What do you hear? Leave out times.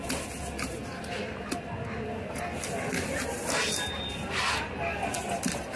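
Cleaver chopping a wallago catfish into steaks on a wooden block: irregular sharp knocks and cuts, with indistinct voices in the background.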